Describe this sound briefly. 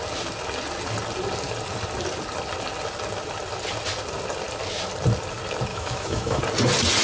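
Masala sizzling as it fries in a steel pot, a steady hiss.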